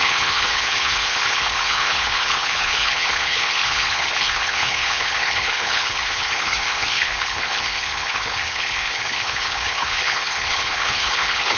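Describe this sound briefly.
Whole fish frying in hot oil in a cast iron skillet: a steady, dense sizzle.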